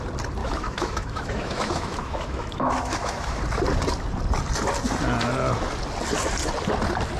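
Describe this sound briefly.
Wind buffeting the microphone over open water, with dense rustling, scraping and clicking from gloved hands hauling in and handling a wet magnet-fishing rope.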